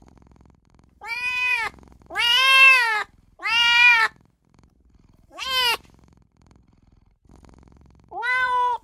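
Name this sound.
kitten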